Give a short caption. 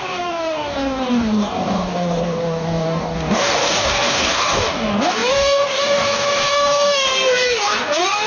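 Red Bull RB7's 2.4-litre Renault V8 Formula One engine comes down through the revs and runs low.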